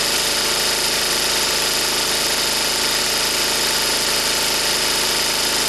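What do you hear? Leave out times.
A 1994 Lister Petter AD1 single-cylinder air-cooled diesel generator set running steadily at its governed 3000 rpm.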